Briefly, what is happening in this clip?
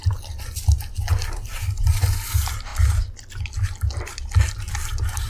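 A dog eating wet food from a stainless steel bowl close to the microphone: wet slurping, lapping and chewing.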